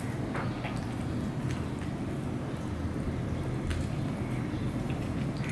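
Fingers mixing boiled rice with fried fish on a steel plate: soft wet squishing with a few light clicks, then a mouthful taken and chewed near the end, over a steady low hum.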